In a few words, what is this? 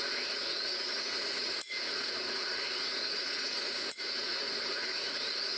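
electric discharge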